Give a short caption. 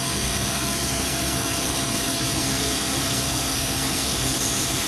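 A CNC milling machine's spindle runs as an end mill cuts linen phenolic, giving a steady machining noise with a hiss.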